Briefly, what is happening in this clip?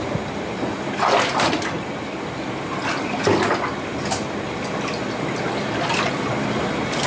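Water running steadily.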